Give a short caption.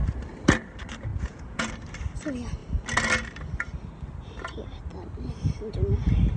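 Stunt scooter clattering on asphalt: a run of sharp, irregular knocks and clacks from the deck and wheels hitting the ground, with low rumbling between them.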